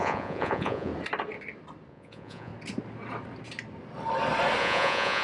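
A few sharp clicks and snips as heat-shrink tubing is handled and cut. About three and a half seconds in, an electric heat gun is switched on and runs steadily with a blowing hiss and a faint whine, shrinking dual-wall heat shrink onto a battery lug.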